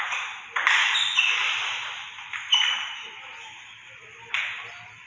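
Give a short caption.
A table tennis ball knocking sharply off bats and table, each knock ringing on in the hall.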